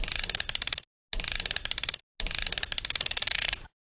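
Rapid mechanical ratcheting clicks in three bursts with short silent gaps between them, the last burst the longest.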